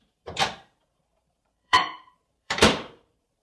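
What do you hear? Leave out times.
Over-the-range microwave oven: three loud clunks as its door is opened and shut.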